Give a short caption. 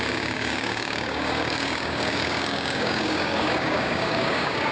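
Racing kart engines running around the circuit, their pitch repeatedly rising and falling as the karts accelerate and brake through the corners. Unclear voices run underneath.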